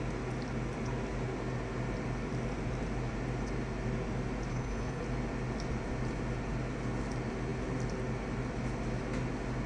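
Steady low hum of room machinery, made of several even tones over a soft hiss, with a few faint ticks.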